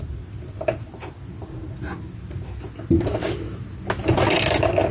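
Socket wrench working the bolts that hold the boat's new steering helm, with scattered metal clicks and rubbing, one sharper knock about three seconds in and a quick run of clicks near the end as the bolts are tightened.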